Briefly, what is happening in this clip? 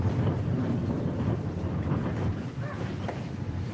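Bumper car in motion on the ride floor.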